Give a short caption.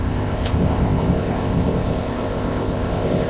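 Steady road and tyre noise of a car driving through a road tunnel, heard from inside the car.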